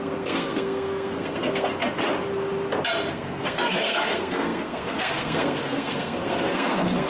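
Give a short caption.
Scrapyard material handler running while its orange-peel grapple grabs and drops scrap metal, with repeated metallic clanks and crashes.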